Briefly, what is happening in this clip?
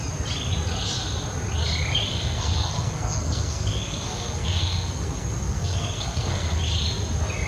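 Insects buzzing in a steady, high, unbroken drone.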